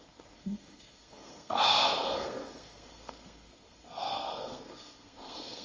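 A person breathing heavily close to the microphone: a short sniff near the start, then two long breathy exhales, and a fainter one near the end.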